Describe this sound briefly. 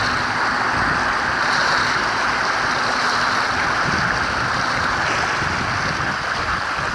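Wind buffeting the microphone in uneven gusts over the steady wash of choppy water on the shore.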